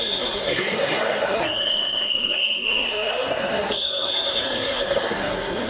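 Three long, high, steady whistles, the middle one sinking slightly in pitch, over a hall full of spectators' voices shouting and talking during a wrestling bout.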